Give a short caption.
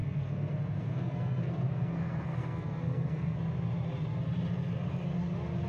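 Engines of several banger-racing stock cars running hard around the oval, loud and continuous.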